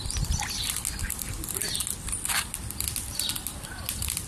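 Small birds chirping in the background, a scatter of short high chirps.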